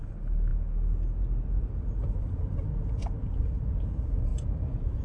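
Steady low rumble of a car's engine and road noise heard inside the cabin while driving, growing louder about half a second in, with two short clicks a little past the middle.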